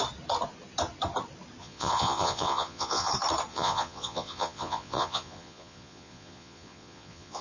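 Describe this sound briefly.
Computer keyboard typing in short bursts of keystrokes with pauses between them.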